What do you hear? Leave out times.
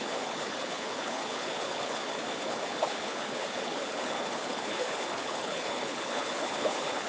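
Steady rushing of a flowing river, an even wash of water noise with a faint steady high whine over it and a few soft ticks.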